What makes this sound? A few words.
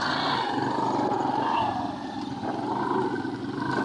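motorbike engine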